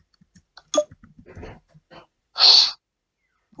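A click about a second in, then a short, sharp breathy burst close to a phone microphone near the end, followed by a man saying 'ji'.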